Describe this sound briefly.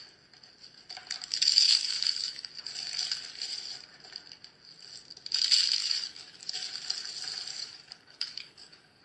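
Dried, coloured soap curls crushed in a hand, crunching and crumbling.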